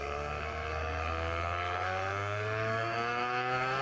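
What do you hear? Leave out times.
Battery-powered aquarium air pump humming as its voltage is turned up on a speed controller.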